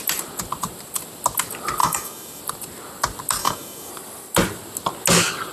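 Laptop keyboard being typed on: irregular, scattered key clicks as a command is entered, with two louder key strikes about four and a half seconds in.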